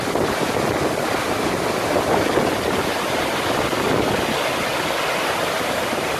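Kapuzbaşı waterfall crashing into its plunge pool: a steady rush of falling water.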